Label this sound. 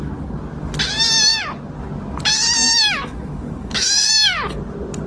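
kitten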